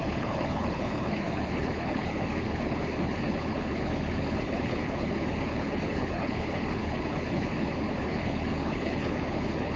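Farm tractor's diesel engine idling steadily, a constant low hum.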